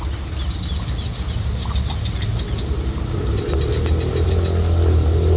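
Rapid trains of high chirping animal calls repeating through the clip, over a steady low rumble that grows louder near the end.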